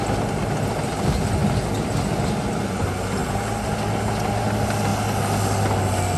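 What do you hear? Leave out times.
Heavy diesel earthmoving machinery running under changing load.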